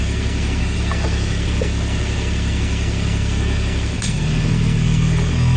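Kubota engine running steadily. About four seconds in there is a sharp click, and the engine note shifts and grows slightly louder.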